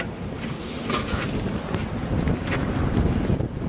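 Storm wind of 25 to 35 knots buffeting the microphone on a small sailboat's deck, a steady rumbling rush over the sea, with a few brief sharp clicks.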